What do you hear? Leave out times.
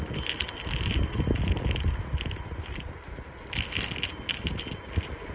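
Riding a bicycle: low wind rumble on the microphone, with irregular crackling and clicking from the bike and its tyres on the asphalt.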